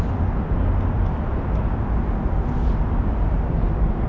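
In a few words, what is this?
camera shutter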